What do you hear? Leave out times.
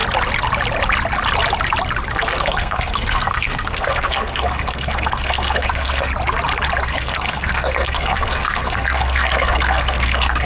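Small mountain stream splashing over a low rocky cascade into a pool: steady babbling and trickling water.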